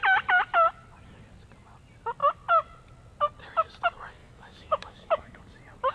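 Wild turkey calling: a fast run of about eight loud yelps that stops a little over half a second in, then a string of short, scattered clucks.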